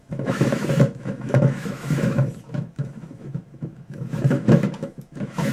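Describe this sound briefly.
Giant 3D-printed PLA 2x2 Rubik's cube being turned quickly through a solve. Its large plastic pieces rub, scrape and knock together in irregular runs.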